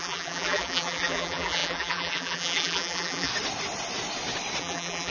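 Compressed-air blow gun hissing steadily as it blows out the cylinders and bolt holes of a bare engine block after deck sanding.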